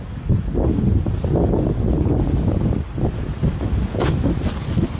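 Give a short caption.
Wind buffeting the microphone in uneven gusts.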